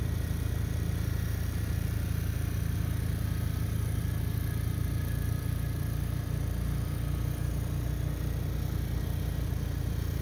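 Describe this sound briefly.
Polaris Trail Boss 325 quad's four-stroke single-cylinder engine running steadily as it is ridden along a dirt track.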